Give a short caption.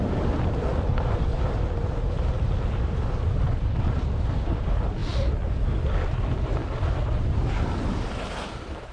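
Wind buffeting the microphone of a skier's action camera while skiing downhill, a steady low rush mixed with the hiss and scrape of skis on snow.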